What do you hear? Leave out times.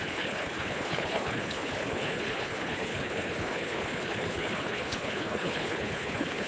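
Steady rush of flowing river water, with a few faint small clicks.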